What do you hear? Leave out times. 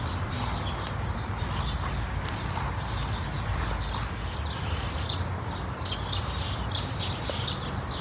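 Small birds chirping.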